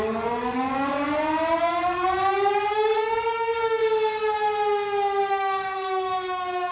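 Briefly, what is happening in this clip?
H&B Denver Quadruplex electromechanical tornado siren sounding a short blast, super loud.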